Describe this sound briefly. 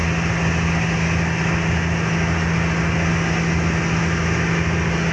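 Car ferry's engines running steadily under way: a constant low hum over an even rush of noise.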